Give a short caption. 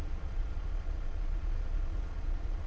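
Engine of the loader or skid steer that carries the hydraulic snowblower attachment, running steadily with a loud, even drone.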